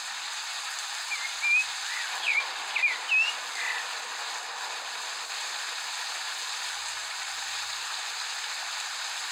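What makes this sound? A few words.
thrush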